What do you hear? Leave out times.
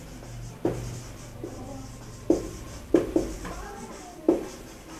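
Marker pen writing on a whiteboard.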